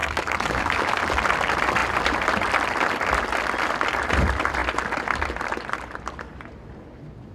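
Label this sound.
crowd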